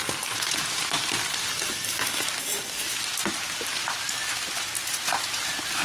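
Rain dripping, with irregular sharp drops tapping onto hard surfaces over a light steady hiss.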